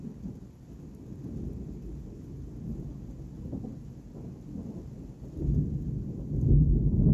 Sound effects > Natural elements and explosions
THUN-Samsung Galaxy Smartphone, CU Thunder, Rumble, Muffled, LFE Nicholas Judy TDC
A muffled lfe thunder rumble.
lfe, muffled, Phone-recording, rumble, thunder